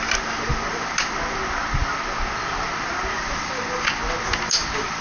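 A few light plastic clicks and taps as a spool is fitted onto a handheld plastic fishing-line spooling winder, the sharpest click near the end.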